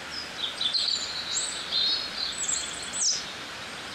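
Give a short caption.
Birds chirping: scattered spells of short, high calls over a steady background hiss.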